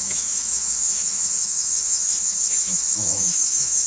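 Steady high-pitched insect chorus, with a faint dog bark about three seconds in.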